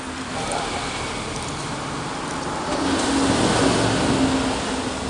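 Road traffic: a steady rumble of passing vehicles, with one engine swelling louder from about two and a half seconds in and fading near the end.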